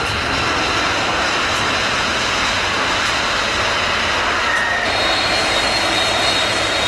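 Airbus A300-600ST Beluga's turbofan engines running with a steady rushing noise during its landing roll on a wet runway. The sound shifts slightly about five seconds in.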